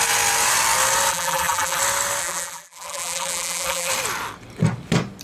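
Power drill-driver running to back out the screws of an impeller pump's head. It makes one run of about three seconds with a steady whine, stops briefly, then runs again more briefly. Two sharp clicks come near the end.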